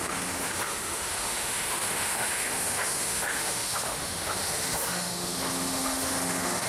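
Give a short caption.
Electric motors of two battery-powered Lego Power Functions trains whirring steadily as they run along the track, with frequent small clicks from the wheels.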